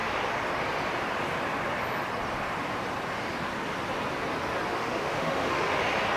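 Airbus A320-214's twin CFM56-5B turbofan engines running with a steady jet hiss as the airliner rolls along the ground, growing a little louder near the end.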